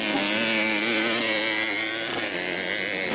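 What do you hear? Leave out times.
Several modified underbone race motorcycles, small two-stroke and four-stroke engines, revving high and overlapping one another, their pitch rising and falling as the riders accelerate, shift and back off through the dirt track's corners.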